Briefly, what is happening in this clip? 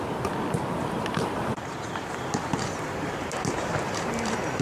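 Irregular sharp thuds and taps from a football team's warm-up, over a steady background hiss.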